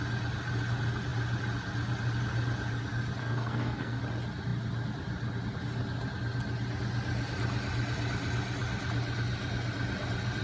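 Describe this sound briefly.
Homemade magnet-engine rig running: a small 12 V electric motor spinning a 5 kg flywheel and crankshaft, a steady mechanical hum.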